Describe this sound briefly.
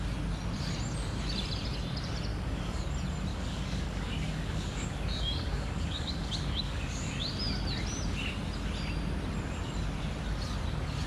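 Birds chirping and calling in quick, high, scattered notes over a steady low rumble of outdoor background noise.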